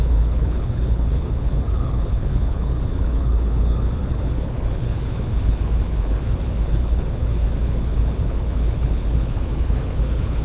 World Listening Day, WLD, Scoop walking in the weeds next door, barking, freight train passes, wind, whistling, kids screaming, crickets
IL, USA, 18 July, 21:41